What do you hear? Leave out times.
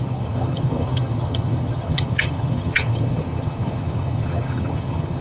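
Caulk gun clicking as its trigger is squeezed to push out clear silicone.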